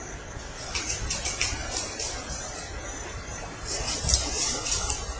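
Playing cards being handled at a table: light scratchy clicks in two short clusters, about half a second in and again about three and a half seconds in.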